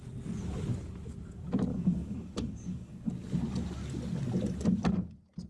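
Wind rumbling on the microphone on a boat's open front deck, with several knocks and clunks as the bow-mount trolling motor is lifted out of the water and stowed. The sound drops away suddenly near the end.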